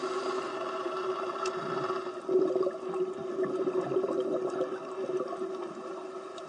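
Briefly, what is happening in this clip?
Muffled underwater sound recorded by a diver's camera in its housing: a steady, dull water rush that swells and fades.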